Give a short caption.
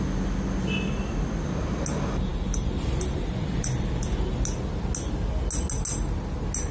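Metal spatula tapping and scraping on a ceramic saucer while pushing a few small seeds about: a string of light, irregular clinks, some with a short high ring.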